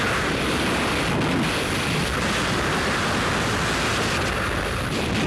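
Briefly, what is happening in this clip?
Freefall airflow roaring over a skydiver's helmet-mounted camera microphone: a loud, steady rush of wind.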